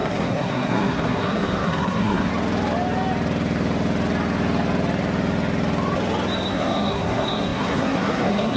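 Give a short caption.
Outdoor street sound: a steady low mechanical drone, like a running engine, under faint voices.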